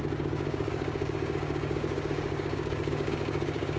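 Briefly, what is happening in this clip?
Homemade engine-driven circular saw bench running steadily while very hard timber is ripped into planks.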